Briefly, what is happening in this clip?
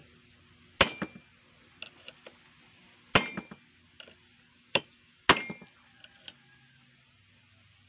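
Sharp metal-on-metal strikes on a screwdriver braced against a mini chainsaw's clutch, driving the clutch tight counter-clockwise.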